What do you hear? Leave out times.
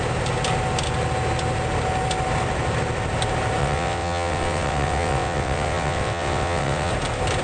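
Kenworth W900L semi-truck's diesel engine and road noise heard from inside the cab while cruising at highway speed: a steady low drone with a thin, steady whine above it.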